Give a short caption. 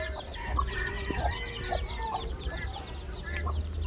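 A brood of small chicks peeping constantly in quick, high chirps, with a hen clucking among them, over a steady low rumble.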